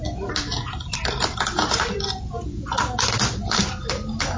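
Light plastic clicks and taps from a Baofeng BF-T1 handheld radio being handled and taken apart. They are scattered at first and come faster about three seconds in.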